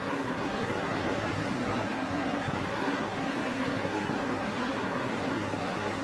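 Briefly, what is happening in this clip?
Cat 349 hydraulic excavator working, its diesel engine droning steadily under load. A few held tones in the drone come and go as it digs.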